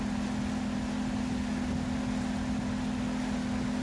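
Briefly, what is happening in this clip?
Tow boat's engine running steadily at towing speed: a constant low drone over an even hiss.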